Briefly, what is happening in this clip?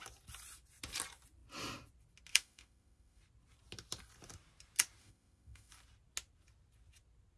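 Thin metal craft cutting dies being handled and sorted: scattered light clicks and taps of the small dies against each other and the table, mixed with brief rustling of their storage.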